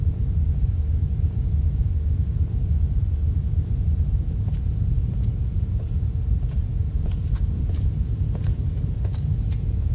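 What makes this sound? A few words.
rumble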